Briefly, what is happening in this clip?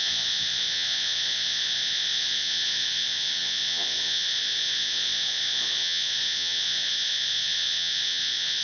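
Steady, high-pitched chorus of insects, unchanging in level.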